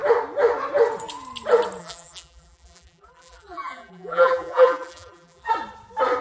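A dog barking in two bouts: a quick run of about six barks at the start, then three or four more in the second half, with falling whines in between. The barking is a dog's reaction to another dog being brought near.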